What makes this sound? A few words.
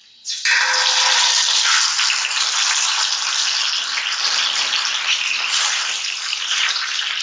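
sizzling food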